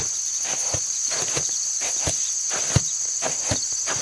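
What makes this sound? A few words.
footsteps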